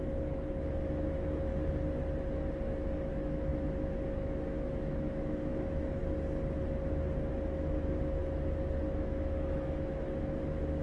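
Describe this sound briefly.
Inside a JR 115-series electric car, KuMoHa 114-501, standing with its under-floor equipment humming: two steady, unchanging tones over a low rumble, with no rise in pitch from the traction motors.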